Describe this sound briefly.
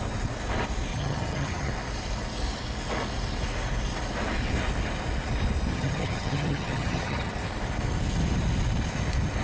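Brazing torch flame hissing steadily as it heats the copper refrigerant line joints at the condenser's service valves to unsweat them, with wind buffeting the microphone as a low rumble.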